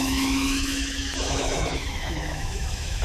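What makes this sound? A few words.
model airplane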